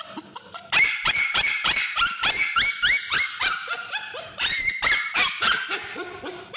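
Male Bichon Frise screaming: a fast run of short, high yelps, several a second, easing off near the end. The dog is crying out in distress while ointment is applied to his scabies-affected tail.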